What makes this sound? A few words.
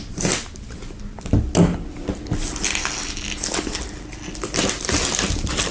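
shrink wrap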